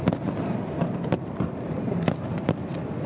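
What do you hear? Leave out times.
Aerial firework shells bursting in rapid succession.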